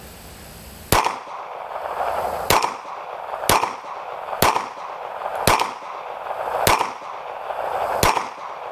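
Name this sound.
pistol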